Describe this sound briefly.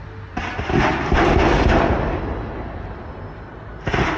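Display fireworks firing in two volleys, each a noisy rush with several sharp bangs.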